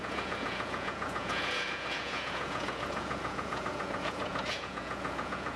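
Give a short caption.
Wacker Neuson 9503 wheeled excavator's diesel engine running steadily under hydraulic load as the boom lifts and lowers a concrete element, with a few short knocks along the way.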